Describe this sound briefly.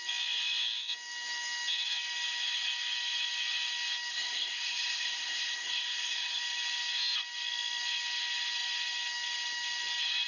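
Metal lathe turning a steel bar while the cutting tool takes it down to a taper. A steady high whine runs under a hiss of cutting that comes and goes in short stretches.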